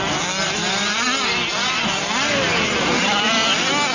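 Several 1/5-scale gas RC trucks' small two-stroke engines racing together, each revving up and down as they accelerate and lift off around the track.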